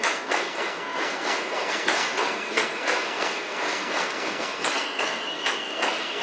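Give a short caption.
New York subway train entering the station.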